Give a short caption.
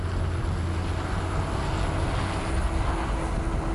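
Bell 212 helicopter's turbine engines running with the main rotor turning slowly, heard from a camera mounted on the rotor blade.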